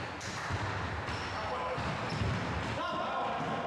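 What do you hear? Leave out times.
Basketball game in a gym with a wooden floor: the ball bouncing repeatedly on the boards, with players' voices calling out throughout.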